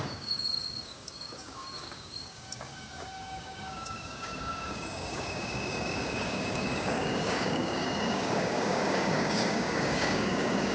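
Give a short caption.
New York City subway R160 train pulling out, its propulsion motors whining in a series of stepped tones as it accelerates. The whine gives way to a loud, steady running noise of wheels on rail, with high wheel squeal in the later part.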